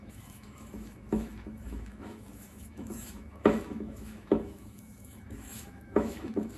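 Hand mixing wheat-flour gulab jamun dough in a bowl: quiet rubbing and squishing of the wet flour, with about five short, sharp knocks scattered through it.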